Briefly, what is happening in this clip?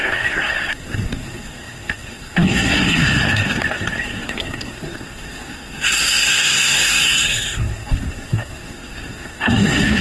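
Scuba diver breathing underwater through a regulator.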